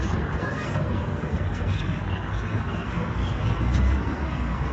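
Near-quiet outdoor ambience: a faint steady background hum with scattered, distant bird chirps.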